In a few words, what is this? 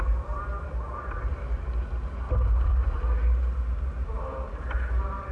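rumble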